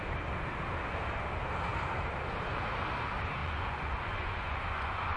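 Jet engines of a taxiing Boeing 747-200 freighter running at low taxi power: a steady noise, heaviest in the low end, that holds level without rising or falling.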